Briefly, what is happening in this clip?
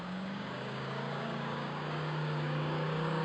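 Heavy vehicle engines in three cut-together stretches. First an amphibious tracked vehicle's engine runs under a steady rush of noise as it ploughs through river water.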